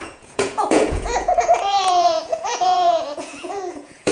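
A baby laughing in a fit of giggles: a run of high-pitched laughs and squeals, with two knocks about half a second to a second in, the second with a low thud.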